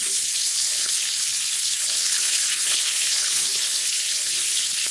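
Cheese grilling, sizzling steadily in a hot pan.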